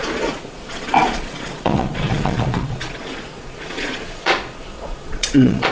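Port being sipped from a wine glass, with short noisy mouth and sipping sounds. A sharp glassy knock comes about four and a half seconds in as the glass is set down on the wooden table, followed by a closed-mouth "mm".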